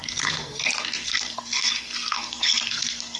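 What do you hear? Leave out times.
Metal spoon stirring soapy liquid in a glass bowl: quick, irregular swishing and dripping, with light taps of the spoon against the glass.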